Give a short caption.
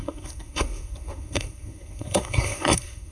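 Needle-nose pliers working the wire end of a car heater control cable: scattered light clicks and small taps of metal on metal and plastic.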